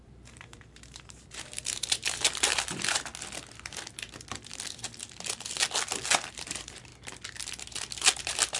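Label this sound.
card pack wrapper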